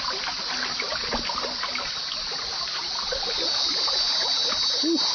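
Footsteps crunching through dry leaf litter and twigs, a dense run of small crackles, over a steady high insect drone. A short low vocal sound comes about four and a half seconds in.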